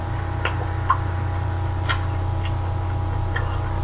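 Room tone: a steady low electrical hum with several faint, irregularly spaced clicks and light taps.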